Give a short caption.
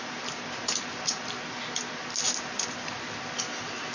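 Small boiled crabs being eaten with bare hands: shells cracking and crunching as they are pulled apart and chewed, in irregular sharp clicks with wet squishing, over a steady low hum.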